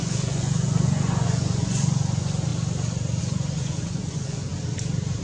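Steady low engine hum from an unseen motor vehicle, strongest in the first half, with a couple of faint short clicks.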